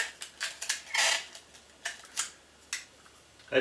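Razor-blade box cutter slicing into packaging: a few short scraping cuts, the longest about a second in, with small clicks between them.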